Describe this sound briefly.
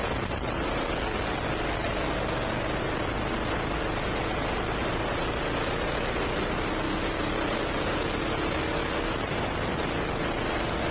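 A 9 hp go-kart engine heard up close from the kart itself, running hard with its pitch climbing and falling again and again as the kart accelerates along the straights and slows for the corners. A loud, even rushing noise lies under it throughout.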